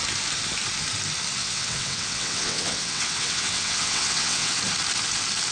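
Oiled, seasoned potatoes sizzling steadily in a closed panini grill.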